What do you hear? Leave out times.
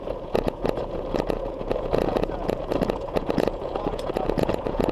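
Something loose rattling inside a bike-mounted GoPro Hero3 housing while riding a dirt trail.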